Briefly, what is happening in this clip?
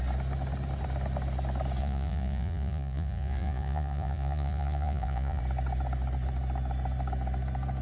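Diesel engine of a Komatsu D21P crawler bulldozer running steadily under load while it pushes dirt, with the tracks rattling.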